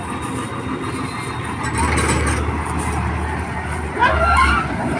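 Combine harvester's engine running steadily as it cuts rice paddy, a low rumble. A brief voice rises over it about four seconds in.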